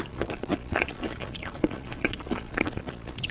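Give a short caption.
Close-miked biting and chewing of a green-glazed pastry with a crisp crust.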